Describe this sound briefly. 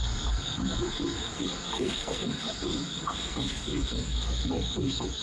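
A steady chorus of insects, high and rapidly pulsing.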